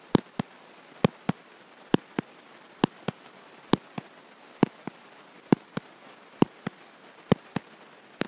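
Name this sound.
audio crackle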